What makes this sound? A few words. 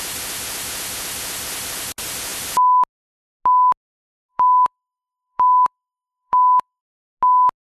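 static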